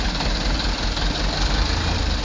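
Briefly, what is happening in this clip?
Diesel truck engine idling steadily.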